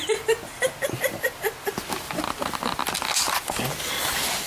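Handling noise from a handheld camera being moved about: a run of short knocks and clicks, then rustling that fades near the end.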